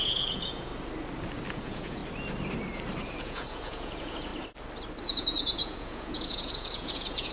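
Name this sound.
songbird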